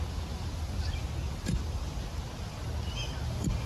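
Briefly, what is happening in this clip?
Steel digging bar driven down into a post hole in soil.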